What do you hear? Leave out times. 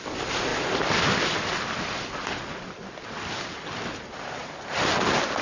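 Nylon tent being unpacked and shaken out.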